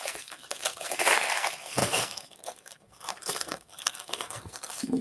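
Small plastic bags of diamond painting drills crinkling and rustling as they are handled and laid out in a row, in irregular bursts with small crackles.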